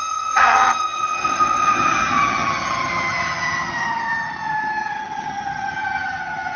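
Fire engine siren holding a steady high tone, then slowly falling in pitch over several seconds as it winds down. Two short air horn blasts come right at the start and about half a second in, with the truck's engine rumbling under it as it pulls away.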